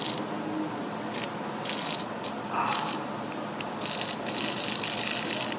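Small hobby RC servo buzzing faintly in short, irregular bursts, with a longer burst near the end: it is vibrating instead of holding its position.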